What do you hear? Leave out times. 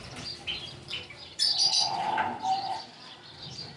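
A flock of lovebirds chirping and calling over one another in short sharp clusters, with bursts of wing flapping as birds move around the aviary.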